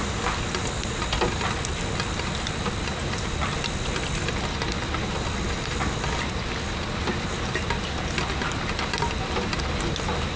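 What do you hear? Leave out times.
Steady rain pattering on a window pane, mixed with the small irregular pops and crackles of a wood fire.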